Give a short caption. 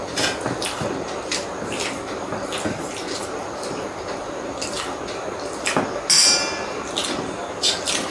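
Sounds of eating a meal: scattered soft mouth smacks and clicks of chewing.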